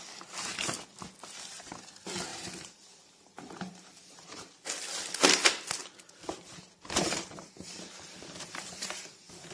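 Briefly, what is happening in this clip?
Paper and plastic grocery bags crinkling and rustling as groceries are handled and lifted out, in irregular bursts with sharper crackles now and then.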